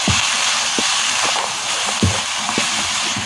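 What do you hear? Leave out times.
Chopped radish and radish leaves sizzling in oil in a pan while a wooden spatula stirs them.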